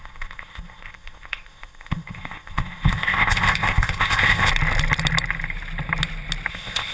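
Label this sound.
wind noise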